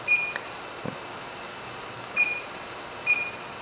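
Jensen VM9115 car DVD receiver giving touchscreen key beeps: three short, high beeps, each answering a tap on the screen. One comes just after the start and two come close together in the second half.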